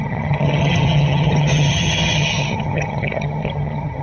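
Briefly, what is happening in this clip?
Scuba diver breathing through a regulator, heard underwater.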